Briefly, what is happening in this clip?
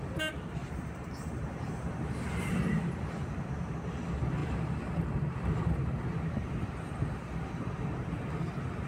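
Steady road and engine rumble of a vehicle driving along a highway.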